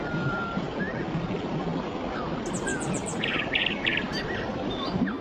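Birds chirping and calling over a steady rush of flowing water. A short whistled note comes near the start, then quick trills of repeated chirps past the middle.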